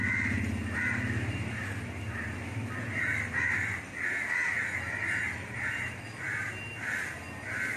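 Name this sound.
crow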